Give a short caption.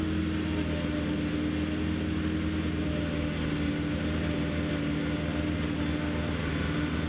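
Mercedes-Benz MB Trac 800's four-cylinder diesel engine running steadily under load while a Taarup 101 forage harvester chops maize and blows it into a trailer. A steady tone sits over the engine's drone.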